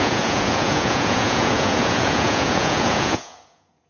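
Stovetop pressure cooker whistling: a loud, steady rush of steam escaping under the whistle weight, which cuts off about three and a half seconds in and fades quickly. The whistle is the sign that the cooker has reached full pressure, one of the two whistles counted to time the biryani.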